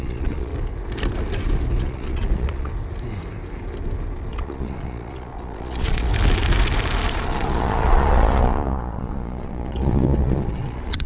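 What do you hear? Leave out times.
Riding noise from a moving e-bike: wind buffeting the GoPro microphone over a low tyre rumble, with frequent small rattles and clicks.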